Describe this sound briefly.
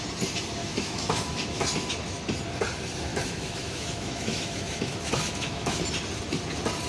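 Freight train's open-top wagons rolling past at speed, their steel wheels clattering and knocking over the rail joints in a continuous irregular clickety-clack.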